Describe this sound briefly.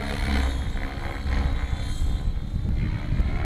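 FBL700E radio-controlled helicopter flying overhead, its rotor and motor sound rising and falling in pitch and loudness as it manoeuvres.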